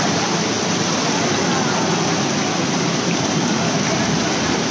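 Steady hiss of heavy rain falling on a flooded street.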